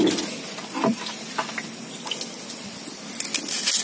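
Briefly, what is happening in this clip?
A red onion being handled and sliced with a kitchen knife held in the hand, without a cutting board: scattered short crackles, taps and clicks, coming in small clusters.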